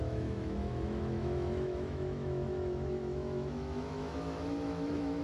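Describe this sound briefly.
Gas-class pickup truck engine at full throttle pulling a weight-transfer sled.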